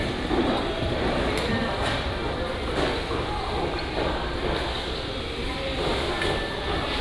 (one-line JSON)
{"title": "友愛市場, Tainan City - in the traditional market", "date": "2017-02-18 09:53:00", "description": "Walking in the traditional market, Is preparing for rest", "latitude": "22.99", "longitude": "120.20", "altitude": "12", "timezone": "GMT+1"}